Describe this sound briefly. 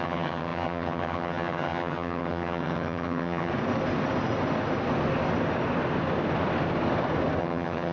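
Military helicopter flying over the city: a steady rotor and engine noise that holds level throughout.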